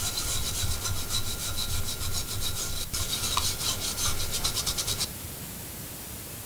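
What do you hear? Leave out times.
Toothbrush bristles scrubbing a liquid-damaged laptop motherboard: rapid short strokes in several bursts.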